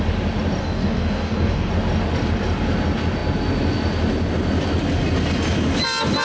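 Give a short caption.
CN diesel locomotives approaching, their engine rumble growing steadily louder, while a grade-crossing bell rings rapidly.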